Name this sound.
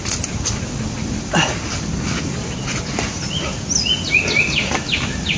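bird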